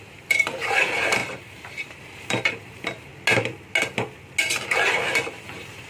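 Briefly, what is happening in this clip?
Metal spatula stirring thick semolina halwa in a steel pot, with repeated irregular clinks and scrapes against the pot's sides and bottom. A soft steady sizzle of frying in ghee runs underneath.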